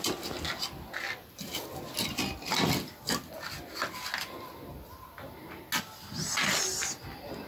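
Wooden kindling sticks being handled and fed into a small floor stove: scattered wooden knocks and clicks, the loudest about three seconds in, and a brief rustling noise near the end.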